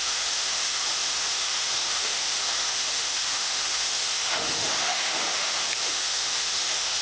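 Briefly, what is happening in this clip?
Steady rush of running water.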